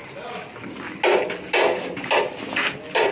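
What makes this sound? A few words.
knock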